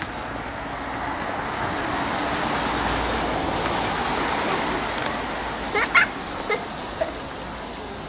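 A car passing on the street, its road noise swelling to a peak midway and then fading, with a few short, sharp sounds about five and a half seconds in.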